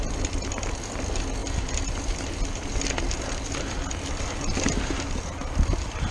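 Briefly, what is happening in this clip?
Mountain bike rolling along a dirt singletrack: a steady rumble of tyres on the trail and the bike rattling, with sharp knocks now and then as it hits bumps.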